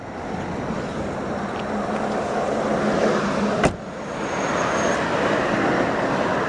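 2006 Lincoln Zephyr's 3.0-litre Duratec V6 idling steadily. A click comes just after the start, and a sharp thump about halfway through, the loudest sound, as the car door is shut.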